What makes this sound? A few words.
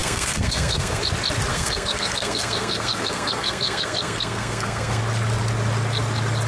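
bird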